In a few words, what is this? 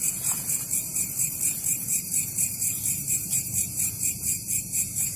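insects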